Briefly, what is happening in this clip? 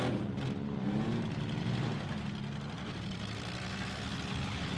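Several demolition derby cars' engines running and revving at once, their pitches rising and falling as they accelerate and back off, with a few knocks of cars colliding.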